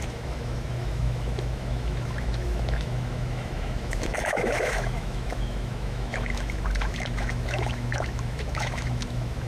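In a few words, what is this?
water splash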